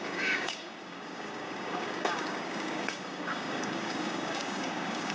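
Outdoor background noise broken by three sharp clicks or snaps, with a brief high chirp-like call just before the first of them.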